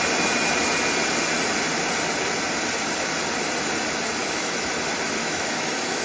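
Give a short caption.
FusionFlight ARC micro turbine generator running with a jet-like rush and a thin high whine.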